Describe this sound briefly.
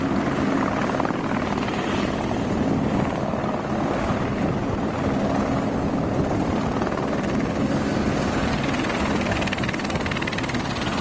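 Eurocopter AS350BA Écureuil helicopter hovering low and setting down, with steady rotor noise under the high whine of its Turbomeca Arriel 1B turboshaft.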